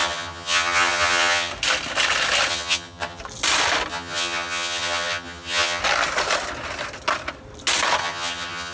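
Crinkling and crunching of plastic sheeting and plastic plant pots being handled, in bursts of about a second each with small clicks and knocks between.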